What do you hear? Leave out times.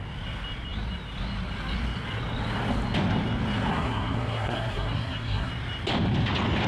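Heavy diesel construction machinery running steadily while a crane lifts a steel tank dome.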